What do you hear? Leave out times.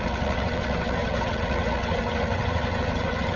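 Rice-puffing extruder machine running steadily with a constant mechanical hum.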